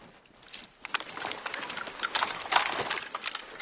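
Soldiers moving: footsteps and the rattle and knock of carried gear, a busy run of short clicks and knocks starting about a second in.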